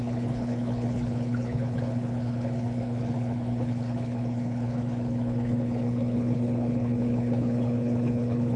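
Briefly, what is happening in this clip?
Aquarium filtration running: water pouring and trickling steadily through the filter, over the constant low hum of a circulation pump.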